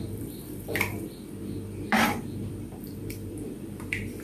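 Spoons clicking against bowls while mango pulp is stirred into thick vermicelli kheer: mostly near silence, with two soft clicks, about a second and about two seconds in.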